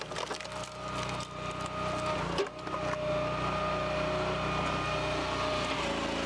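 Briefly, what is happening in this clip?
Hydraulic firewood splitter running with a steady engine-and-pump whine that dips briefly in pitch several times. Over it, logs crack and splinter again and again as they are forced through the splitting head.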